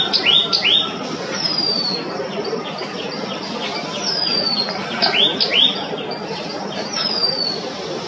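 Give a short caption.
Asian green bee-eater calling: bursts of rapid chirps, each a quick run of short falling notes, repeated several times.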